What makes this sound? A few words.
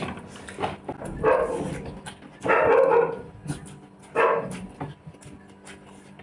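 dog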